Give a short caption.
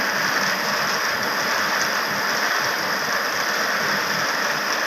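Powerloom mill machinery running continuously, a loud, steady, dense mechanical din.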